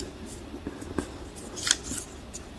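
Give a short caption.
Red origami paper being creased and folded by fingers: faint, scattered crackles and taps of paper.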